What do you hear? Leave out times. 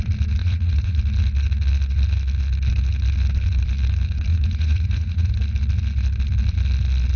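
Moped engine running steadily as it rides along, a low drone that shifts slightly with the throttle, mixed with road and wind noise.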